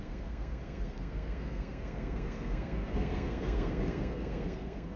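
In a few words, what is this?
subway train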